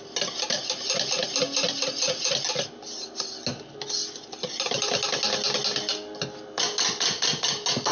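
Wire whisk beating batter in a ceramic mixing bowl: the metal wires rattle and scrape against the bowl in rapid strokes. There are two long runs of whisking with a short pause near the middle.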